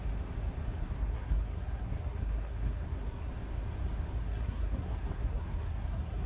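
Tugboat diesel engines running steadily, a continuous low rumble with a faint steady hum above it.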